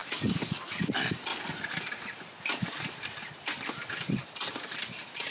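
Walk-behind gas lawn mower being pull-started: several quick, irregular yanks on the recoil starter cord, each turning the engine over briefly without it catching.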